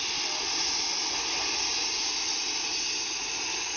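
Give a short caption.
Airbus H135 trauma helicopter's turbine engines running on the ground.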